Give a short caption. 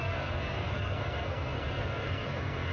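Jet airliner's engines running loudly: a steady rush with high whining tones above it.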